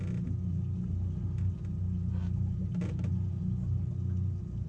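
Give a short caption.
Outboard motors idling with a steady low hum while a fishing reel is wound in against a hooked fish, with a few short sharp rattles from the reel and tackle.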